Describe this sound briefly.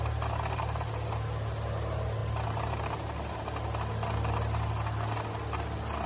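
Insect chorus: a steady high-pitched trilling of several insects over a low rumble.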